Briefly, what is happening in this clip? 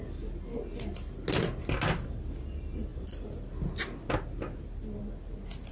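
Scissors snipping double-sided foam tape into small pieces.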